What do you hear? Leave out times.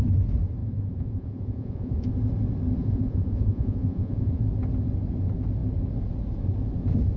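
Steady low engine and road rumble heard from inside a moving vehicle's cabin.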